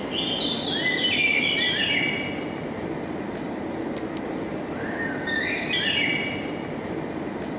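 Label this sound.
birds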